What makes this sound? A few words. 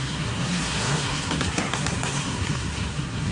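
waves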